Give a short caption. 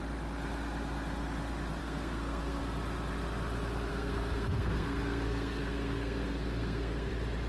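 Nissan Civilian minibus's TD42 4.2-litre inline-six diesel idling steadily, with an even low pulsing hum.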